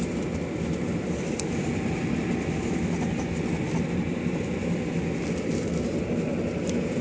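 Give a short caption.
A steady low machine hum under scattered rustling of fleece blankets and handling noise.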